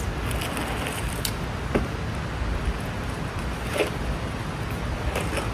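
BMX bike being ridden and spun through flatland tricks on smooth concrete: a low steady rumble of the tyres rolling, with a few scattered clicks and knocks from the bike, the sharpest about three and a half seconds in.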